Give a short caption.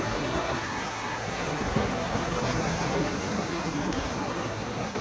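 River rapids rushing over ledge rock close by.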